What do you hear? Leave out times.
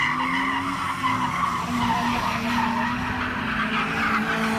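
Car drifting on asphalt.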